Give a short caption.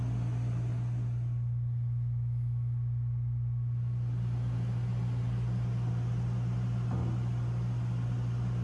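Steady low drone of running machinery in a ship's engine room, with a few faint clicks of metal injector parts being handled and set down.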